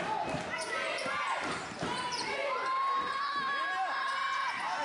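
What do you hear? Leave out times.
A basketball dribbled on a hardwood gym floor, with sneakers squeaking as players cut and drive.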